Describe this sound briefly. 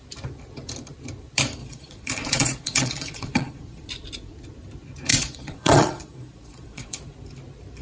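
Small metal clicks and clinks from a stainless steel Leatherman link bracelet and a folding multitool being worked by hand, in scattered clusters.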